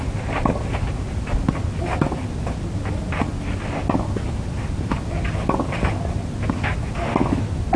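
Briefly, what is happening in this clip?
Tennis rally on a clay court.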